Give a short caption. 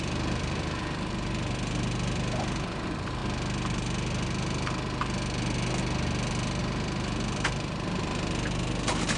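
Evinrude 40 outboard motor idling steadily.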